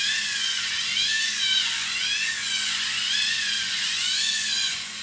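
Lego EV3 motors and gears whining as they drive a three-wheeled holonomic robot on Rotacaster omni-wheels. The pitch rises and falls in repeated swoops about once a second as the robot changes speed and direction. The whine dies away near the end as the robot stops.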